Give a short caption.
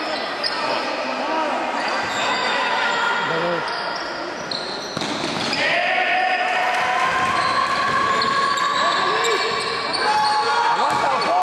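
Basketball game on an indoor court: the ball bouncing and players' feet on the floor, with shouting voices of players and spectators echoing through a large sports hall.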